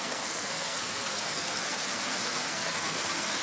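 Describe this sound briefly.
Pondless backyard waterfall: water spilling steadily over stacked stones in small cascades.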